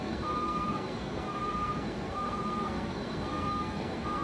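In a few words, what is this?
reversing alarm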